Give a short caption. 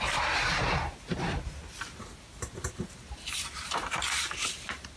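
Small objects being moved and handled on a desk: scattered clicks and knocks.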